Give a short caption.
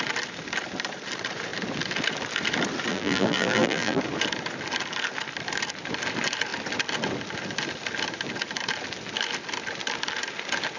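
Sacco dog cart rolling over a gravel and dirt trail behind a single pulling dog, its wheels and metal frame rattling with many small clicks.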